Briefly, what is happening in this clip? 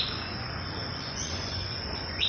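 Birds calling.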